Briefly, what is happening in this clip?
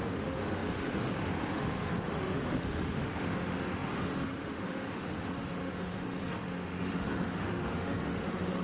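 Caterpillar 336E hydraulic excavator's diesel engine and hydraulics running steadily under load while its demolition attachment works a concrete wall.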